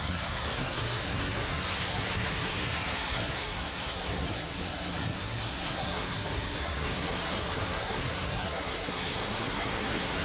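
Ocean surf breaking and washing onto a sandy beach in a steady wash of noise, with wind rumbling on the microphone.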